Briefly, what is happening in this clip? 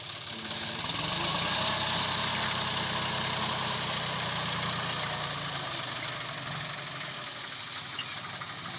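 Diesel tractor engine working a front-end loader, its pitch rising and falling with the throttle as the bucket digs and lifts.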